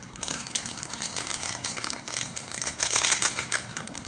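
A small plastic Cadbury Gems sweet packet crinkling as it is handled and torn open: a dense run of crackles, loudest about three seconds in.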